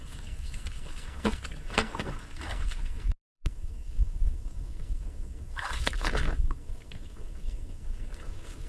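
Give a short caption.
Shallow muddy water splashing and sloshing in several separate bursts as a man wades through a puddle and gropes with his hands under the water for fish. A steady low rumble runs underneath.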